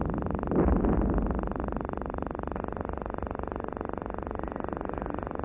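Steady low rumbling noise on a muffled, narrow-band old film soundtrack, swelling louder twice in the first second and a half, then holding even.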